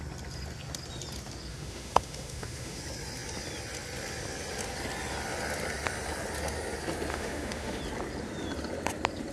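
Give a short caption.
G scale model train rolling past on garden track.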